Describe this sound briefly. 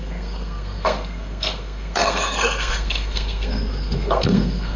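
Metal spoon knocking against a stainless steel mixer-grinder jar and scraping the pan as cooked tomato is spooned in: about five sharp clinks with a short scrape after one of them.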